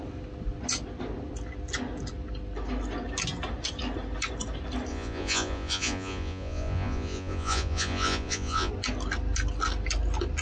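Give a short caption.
Close-miked eating: a metal spoon clicking and scraping against a ceramic bowl of soup many times at irregular intervals, with chewing, over a low steady hum.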